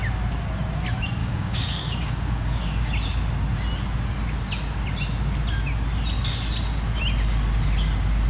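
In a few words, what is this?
bird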